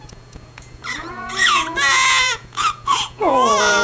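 Newborn baby crying during a diaper change: after a quieter first second, a string of high, wavering wails in short bursts, one after another.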